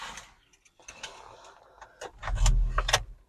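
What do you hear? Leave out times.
Car keys jangling and clicking as the ignition key is inserted and turned on.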